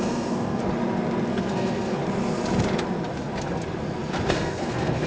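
Car driving slowly, heard from inside the cabin: a steady rumble of engine and road noise, with a low hum that fades out about two and a half seconds in and a couple of sharp clicks.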